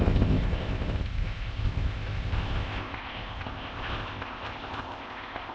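Wind buffeting the microphone of a camera on a moving bicycle, over the rumble of tyres on a rough farm track. The noise is heavy and low and drops somewhat about two and a half seconds in.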